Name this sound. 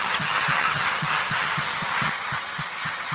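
applause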